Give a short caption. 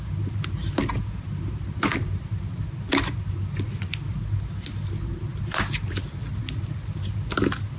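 Clear slime pressed and kneaded by fingers in a plastic tub, trapped air popping out in sharp clicks: about ten pops at irregular intervals.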